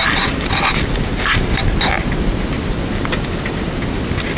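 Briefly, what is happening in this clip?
A few faint clicks, taps and scrapes as things are handled in the cockpit of a parked light aircraft.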